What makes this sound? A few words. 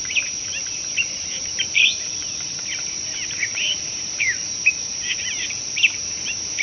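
birds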